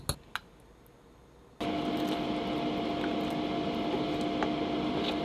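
A quick run of six or seven light, ringing clinks of a utensil against cookware in the first half-second. After a short quiet, a steady hum with a low tone starts about one and a half seconds in and carries on, with a couple of faint ticks.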